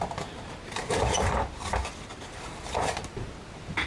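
Handling noise as a small cardboard parts box is opened and an RC truck's front axle assembly is lifted out: a rustle about a second in, then two sharp clicks about a second apart.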